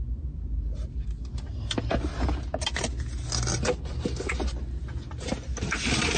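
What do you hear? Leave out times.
Clicks, taps and scraping from a plastic food container and its lid being handled.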